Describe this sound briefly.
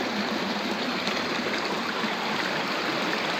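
A rocky stream's water rushing steadily.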